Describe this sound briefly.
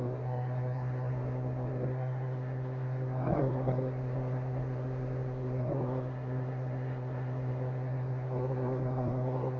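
Small outboard motor running at a steady speed, pushing an inflatable boat along.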